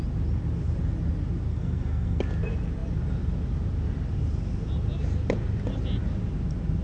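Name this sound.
ambience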